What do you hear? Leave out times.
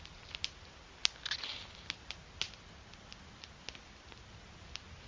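Small fire of split Douglas fir kindling and shavings crackling, with sharp pops at irregular intervals over a soft hiss.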